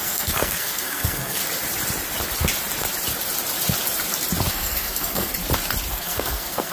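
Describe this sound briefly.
Rushing creek water running in good flow.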